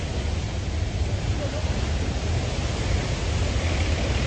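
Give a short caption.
A river in flash flood: a torrent of muddy floodwater rushing past, a steady loud rumble under a dense hiss.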